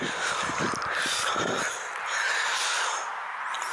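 A walker's breathing, two breaths about a second and a half apart, with faint footsteps on a grassy track.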